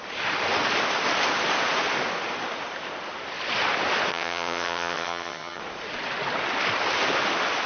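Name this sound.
waves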